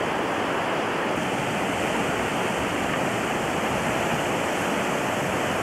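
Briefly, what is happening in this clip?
Whitewater river rapids rushing steadily, an even, unbroken rush of water.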